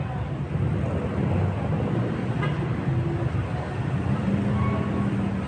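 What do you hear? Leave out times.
Roadside traffic: vehicle engines running steadily.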